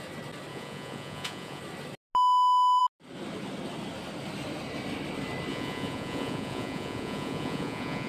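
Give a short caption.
Ice cream roll machine running: its compressor and condenser fan hum and hiss steadily.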